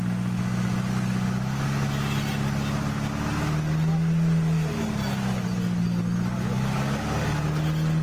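Rock-crawler buggy's engine working under load as it crawls up a rock ledge, its revs stepping up and down a few times.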